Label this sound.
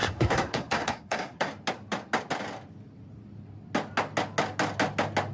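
hammer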